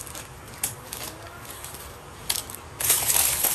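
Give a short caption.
Clear plastic bag crinkling and rustling as it is handled and pulled off a plastic toilet brush and holder.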